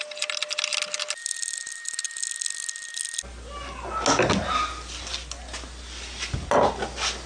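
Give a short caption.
Short cuts of guitar fret work on a maple neck.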